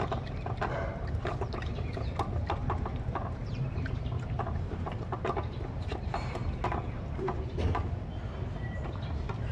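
Three puppies eating from a metal plate: a run of irregular small clicks and smacks from chewing and lapping, with food and muzzles knocking against the plate.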